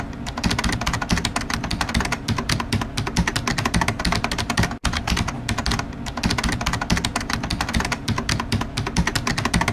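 Computer keyboard typing: rapid, continuous key clicks with a brief break about four and a half seconds in.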